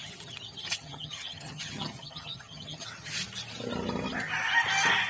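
Nursing sow grunting low and rhythmically while her piglets suckle. From about three and a half seconds in, a louder stretch of higher-pitched piglet squealing lasts a couple of seconds.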